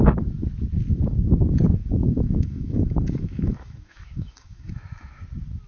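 Wind buffeting the microphone: a loud, gusting low rumble that drops away about two-thirds of the way through.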